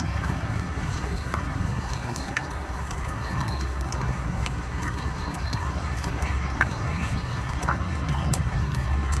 tropfender wasserhahn eines beckens zur befüllung von gießkannen
dropping tap of a small basin to fill watering cans
the city, the country & me: april 19, 2009
Germany, 24 April 2009, ~15:00